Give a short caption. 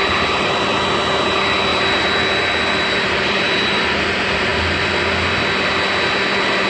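A Clairol DryGuy 1000-watt handheld hair dryer running steadily on its hot setting, a loud rush of air with a steady high-pitched whine. It is being used as a heat gun to shrink a new plastic wrap onto a lithium-ion vape battery.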